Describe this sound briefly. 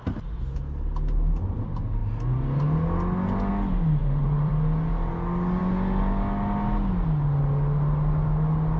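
Seat Ateca's 1.5 EcoTSI four-cylinder petrol engine under full-throttle acceleration, heard from inside the cabin. The revs climb and drop back at four upshifts of the seven-speed automatic, each gear held longer than the last, over steady tyre and road noise.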